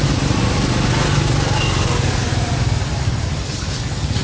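A motor vehicle's engine running, growing louder about one and a half seconds in and then easing off.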